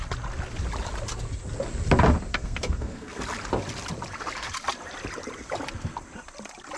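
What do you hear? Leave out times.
Feet splashing as they wade in shallow creek water, with irregular knocks and scrapes against a small boat's hull as dogs are pulled and lifted aboard.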